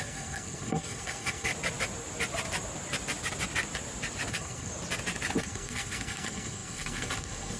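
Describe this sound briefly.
A knife cutting and peeling the fibrous husk of an orange king coconut.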